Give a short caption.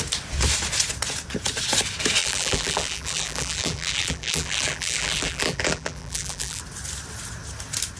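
Stacks of paper stickers and die-cut paper frames handled and flicked through by hand.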